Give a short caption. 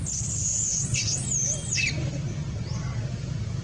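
High-pitched animal squeals.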